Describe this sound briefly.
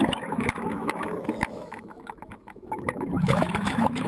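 Scuba diver breathing through a regulator underwater.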